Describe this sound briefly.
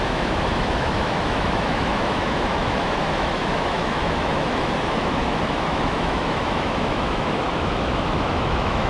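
Steady rush of water from the Skógá river's waterfalls, with wind buffeting the microphone.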